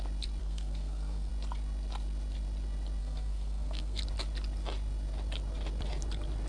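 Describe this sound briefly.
A person chewing mouthfuls of rice and egg omelet curry eaten by hand, with scattered sharp mouth clicks and smacks over a steady low hum.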